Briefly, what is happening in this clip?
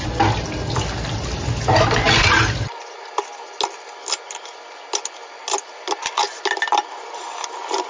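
Kitchen tap running into a stainless steel sink while dishes are washed by hand, with frequent clinks and knocks of plates, bowls and utensils.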